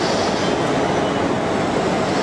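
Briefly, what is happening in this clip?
CNC shaping lathe for porcelain insulators running, a steady machine noise with a constant hum.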